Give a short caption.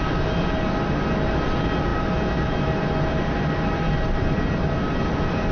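Airbus A330-300 jet airliner's engines during the climb-out after takeoff: a steady rumble with steady whining tones.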